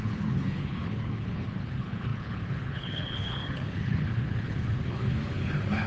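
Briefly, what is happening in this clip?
Outdoor ambience: a steady low rumble.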